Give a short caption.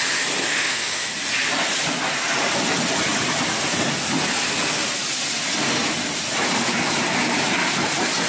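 A steady, loud hiss fills the car wash, with the scrubbing of a wash mitt over foam-covered car paint.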